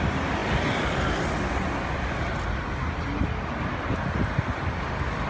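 Road traffic: cars driving past one after another across an intersection, a steady wash of engine and tyre noise, with low rumbling from wind on the microphone that grows in the last few seconds.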